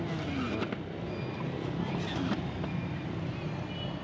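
Electric juicer's motor running steadily, grinding carrots as they are pressed down its feed chute.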